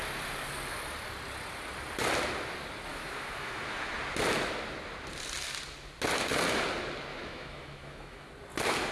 Yancheng, Kaohsiung - Traditional temple festivals
Traditional temple festivals, Firework, Local traditional performing groups, Sony PCM D50 + Soundman OKM II
高雄市 (Kaohsiung City), 中華民國, April 2013